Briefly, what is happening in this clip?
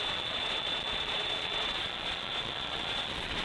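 Onboard audio from an FPV model aircraft in flight: a loud, steady rush of propeller and wind noise with a faint motor whine wavering in pitch, over a constant high-pitched tone.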